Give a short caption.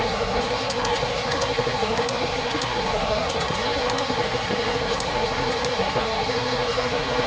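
Steady background hiss with a constant hum, the recording's noise floor between spoken remarks, with faint short ticks here and there.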